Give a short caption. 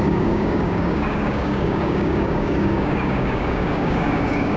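Go-kart engine running under throttle.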